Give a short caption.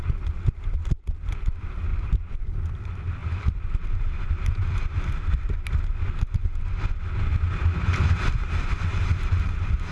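Wind buffeting a helmet camera's microphone during a fast downhill mountain-bike descent, a steady low rumble, with the bike clattering and knocking over a rocky dirt trail.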